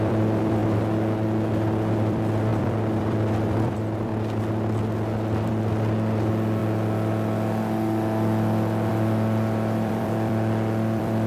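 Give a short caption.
Titan Tornado II light aircraft's engine and propeller, heard from inside the cockpit, running at low power while taxiing.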